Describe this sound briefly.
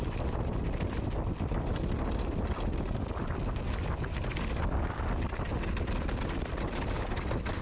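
Giant Reign mountain bike rolling down a dirt trail. Steady wind rush on the GoPro's microphone and a low tyre rumble, with frequent small clicks and clatter from the bike.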